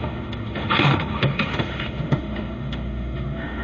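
Handling noise from taking apart a plastic radio-cassette housing with a screwdriver: one sharp clack about a second in, followed by a few lighter clicks.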